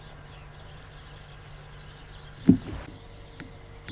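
Outdoor ambience: a steady low hum with faint high chirps, broken about two and a half seconds in by one sharp thump, then a few light clicks.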